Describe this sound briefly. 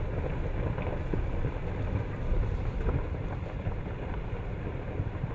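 Rock avalanche from the partially collapsing lava dome of Paluweh volcano.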